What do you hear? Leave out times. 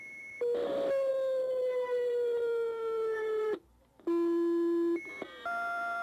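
Fire dispatch alert tones over a radio scanner.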